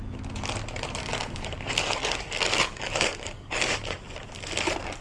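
Clear plastic bag crinkling and rustling in irregular handfuls as it is pulled off an air pistol, louder from about two seconds in.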